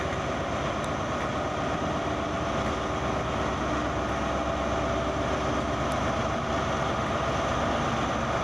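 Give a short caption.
Diesel engine of a Class 43 HST power car running steadily as the train moves slowly through the station, its sound growing gradually louder.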